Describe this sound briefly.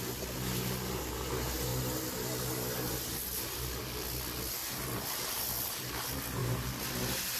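High-pressure plunger-pump car washer running: a steady pump hum under the hiss of the water jet.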